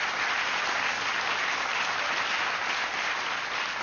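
Audience applauding, steady, dying away near the end.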